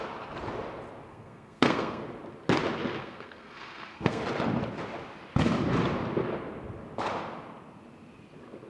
fireworks on new year's eve
the city, the country & me: january 1, 2016
Bad Freienwalde (Oder), Germany